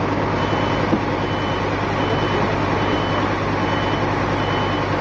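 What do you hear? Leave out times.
A heavy vehicle's reversing/warning beeper sounding in rapid, evenly spaced high beeps, over a heavy diesel engine running steadily.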